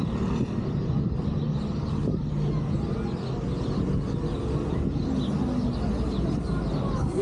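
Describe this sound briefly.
Street traffic: cars and city buses running with a steady low engine hum, mixed with people's voices.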